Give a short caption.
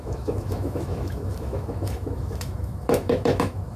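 Laing of taro leaves and coconut milk being stirred in a nonstick pan: soft sloshing of the thick liquid over a steady low hum.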